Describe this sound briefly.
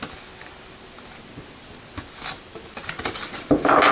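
Tarot cards being flipped through by hand: card stock sliding and rubbing against card, with a few light taps.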